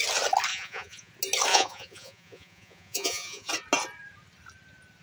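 Metal spatula stirring bottle-gourd greens and potato pieces in a metal kadai with a little added water: a few short, wet scraping strokes.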